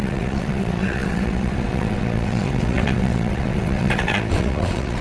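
Bus engine running steadily under way, heard from inside the cabin near the front: a low, even drone, with a few brief rattles around three and four seconds in.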